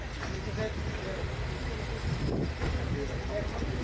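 Steady low rumble of a vehicle engine and street traffic, with faint voices talking in the background and one brief louder sound about two and a half seconds in.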